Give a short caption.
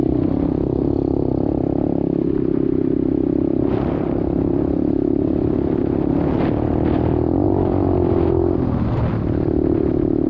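125cc dirt bike engine running while riding.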